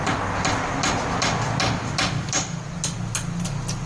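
Rapid light tapping, about three sharp taps a second, of a hand tool on a concrete-block wall as a mason sets the blocks; the taps fade in the last second. A faint low steady hum runs beneath.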